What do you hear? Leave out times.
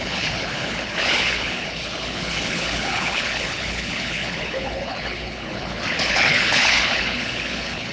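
Indoor ice hockey rink during play: skates scraping across the ice in a steady hiss.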